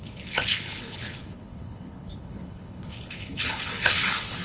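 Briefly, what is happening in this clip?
Hair-cutting scissors shearing through a thick section of long straight fringe hair.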